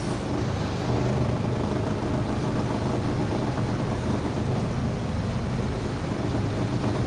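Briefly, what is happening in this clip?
City bus diesel engine running at low speed during a slow parking manoeuvre, heard from the driver's seat.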